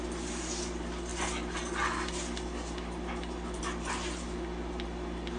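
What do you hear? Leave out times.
A steady low electrical hum with several tones, with a few faint light ticks as a test lead's probe is touched to points on a circuit board.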